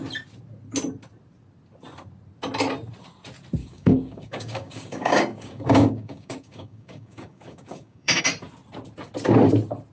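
Scattered knocks, bumps and rustling of handling and moving about a room, with a wooden sideboard being rummaged in near the end.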